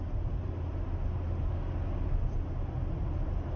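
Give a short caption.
Cabin noise inside a moving car: a steady low rumble of engine and road with an even hiss over it.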